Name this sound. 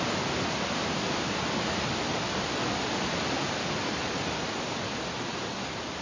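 waterfall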